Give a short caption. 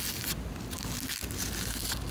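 Pink glitter slime being pulled and peeled by fingers out of a pineapple-shaped plastic container.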